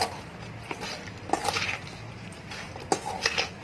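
A steel spoon scraping and clinking against a stainless steel bowl in a few short bursts as spice-coated pointed gourd pieces are tossed and mixed.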